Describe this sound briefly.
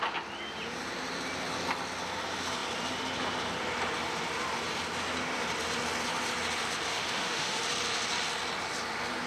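Crawler excavators' diesel engines running under digging load, their steady note dipping and rising as the hydraulics work. A few sharp knocks are heard.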